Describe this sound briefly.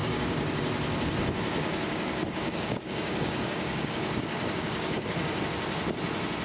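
Kashima Rinkai Railway 6000-series diesel railcar running along the line, heard from inside the passenger cabin: a steady engine drone with wheel and track noise and a few sharp clicks.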